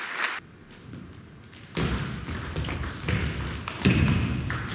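Table tennis play: ball strikes and players' feet moving on the sports-hall floor, with low thumps and brief high squeaks. A short quiet spell comes just after the start, then the sounds pick up again from about two seconds in.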